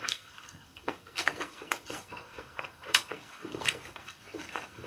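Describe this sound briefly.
People eating lettuce-wrap rice (ssambap): chewing and mouth smacking with irregular short clicks of chopsticks and food handling.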